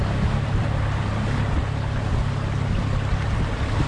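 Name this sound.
boat motor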